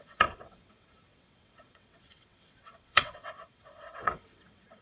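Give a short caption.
Laminated wooden knitting needles clicking and tapping against each other at irregular intervals while purling, with soft rubbing of yarn and hands between the clicks.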